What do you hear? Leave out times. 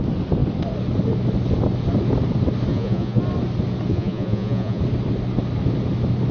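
A cruise boat's engine droning steadily under wind buffeting the microphone and water rushing past the hull.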